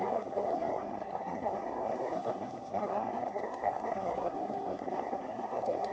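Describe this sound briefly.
Steady, muffled rushing of water picked up by a camera in an underwater housing.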